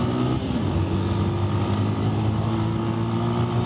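Motorcycle engine running steadily while riding, heard from the rider's seat over wind and road noise. The engine note dips briefly about half a second in, then holds steady.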